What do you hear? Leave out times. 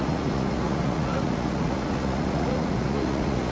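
Airliner cabin noise: the steady, even drone of the engines and rushing air, heaviest in the low end.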